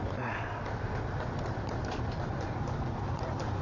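Small Kawasaki motorcycle engine idling steadily, a fast even pulsing low hum.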